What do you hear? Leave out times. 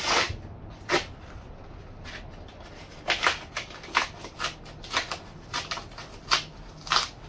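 Heavy-duty cardboard shipping box being torn and pulled open by hand, a run of crackling rips and scrapes.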